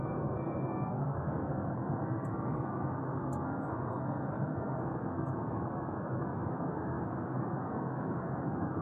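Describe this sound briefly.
Steady cabin noise of a jet airliner in flight, the engines and the rush of air along the fuselage heard from a passenger seat, even and unchanging throughout.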